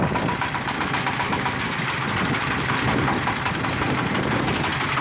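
Toyama 30 hp diesel engine of a homemade farm cart idling steadily.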